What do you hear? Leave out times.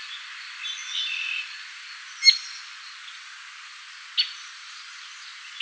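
Several songbirds singing and calling: chirps, a few sharp chip notes and, later on, quick falling whistles, over a steady soft hiss of light spring rain.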